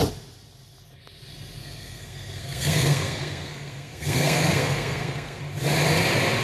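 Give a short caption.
1969 Pontiac Firebird engine running steadily.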